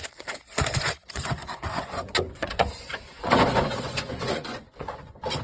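Foil booster-pack wrappers crinkling and rustling as a stack of Pokémon Crown Zenith packs is handled and set down, with a few light clicks and taps.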